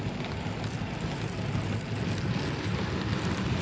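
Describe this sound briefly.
Model train running on the layout track: a steady rumble and rattle from the wheels of the model GM 141-class diesel locomotive and its container wagons, rising and falling as the train passes.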